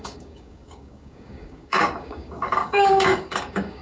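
Small plastic toy figures handled on a porcelain bathroom sink: one sharp click about halfway through as a figure is set down, then a short wordless vocal sound from a child.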